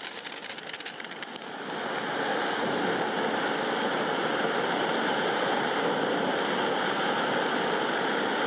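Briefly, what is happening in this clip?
Nemo Fish ground fountain firework spraying sparks from three spouts: a loud rushing hiss full of fast crackles.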